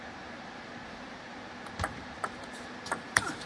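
A plastic table tennis ball clicking off the rackets and the table in a quick rally: about five sharp ticks in the second half, a few tenths of a second apart, after a steady low background hum.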